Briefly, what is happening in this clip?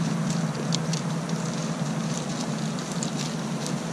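A vehicle's engine running with a low steady hum that slowly fades. Over it come scattered light rustles and snaps as goats pull and strip leaves from cut privet limbs.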